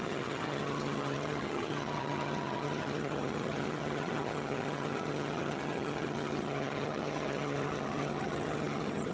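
Ford TW25's turbocharged six-cylinder diesel engine running steadily under load while pulling a Flatlift cultivator, heard from inside the cab. The engine note shifts slightly a couple of times.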